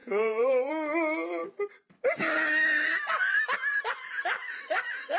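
High-pitched human laughter: a warbling giggle for about a second and a half, a brief break, then a run of quick, rising laughs.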